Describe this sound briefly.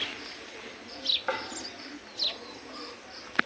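Birds chirping: many short, high chirps at irregular intervals, with a few sharp clicks.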